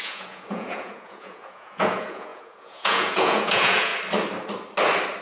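A series of short scraping strokes at a car's trunk lid, each sharp at the start and fading quickly: a few spaced ones at first, then louder ones at about two a second from halfway through.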